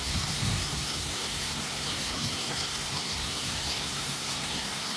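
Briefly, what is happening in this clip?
Garden fountain water pouring and splashing steadily into a stone pool.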